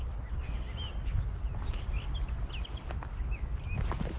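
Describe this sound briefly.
Footsteps on a dirt path through dry brush.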